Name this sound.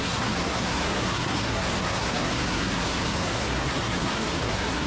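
water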